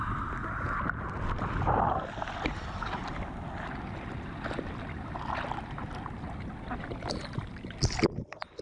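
Seawater sloshing and splashing around a GoPro held at the water's surface, with wind buffeting the microphone. There are scattered small splashes and one loud splash near the end, after which the sound drops and turns dull.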